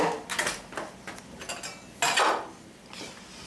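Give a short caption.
A door being shut: a series of short knocks and clicks from the door and its latch.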